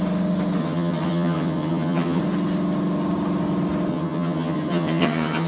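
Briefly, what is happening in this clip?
Large articulated four-wheel-drive farm tractor's diesel engine running steadily under load while it pulls a wide field cultivator, one constant droning note. A few brief rattles come through now and then.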